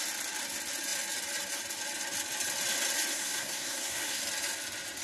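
Hardwood pellets pouring from a bag into a pellet grill's hopper: a steady rushing rattle of many small pellets landing on the grate and on each other, tapering off near the end.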